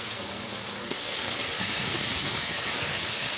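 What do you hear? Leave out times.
Handheld plasma cutter hissing steadily as it cuts steel plate, with a low steady hum underneath.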